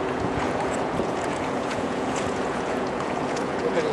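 Steady low hum of a 1,000-foot Great Lakes freighter's engines and machinery as its stern passes close by, under a broad rush of wind on the microphone and water.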